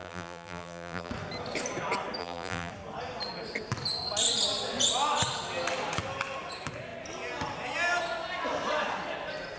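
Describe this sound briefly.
A basketball bouncing on a hardwood gym floor during a game, with players' voices calling out across the court, all echoing in a large indoor hall.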